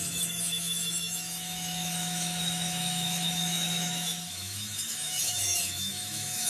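Steady machine hum in a metalworking shop, with metal scraping and rubbing against metal, stronger and rougher from about four and a half seconds in.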